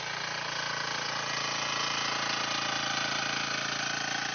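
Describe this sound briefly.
Small engine of a walk-behind power cultivator running under load as it tills soil. The sound is continuous, swelling and easing slightly in loudness as it works.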